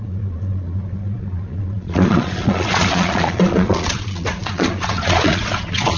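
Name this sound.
splashing water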